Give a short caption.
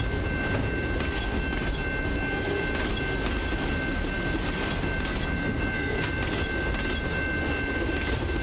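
Freight train of enclosed autorack cars rolling past, with a steady rumble and steel wheels clicking over the rail joints, and now and then a clank. A few thin, steady high tones sit over the noise.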